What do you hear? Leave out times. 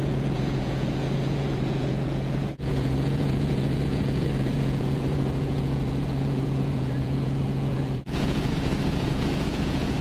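Robinson R44 Raven II helicopter heard from inside the cabin in flight: a steady drone of engine and rotors with a strong low hum, broken by four brief dropouts.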